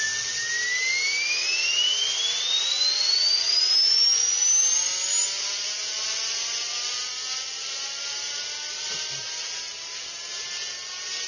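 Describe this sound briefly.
Small brass gyroscope rotor spinning up from about 14,000 to over 50,000 rpm.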